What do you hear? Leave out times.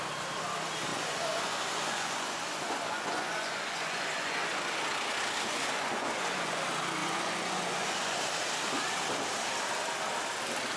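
Night street traffic: cars, a songthaew pickup and motorbikes running and passing, a steady wash of road noise with low engine hums coming and going.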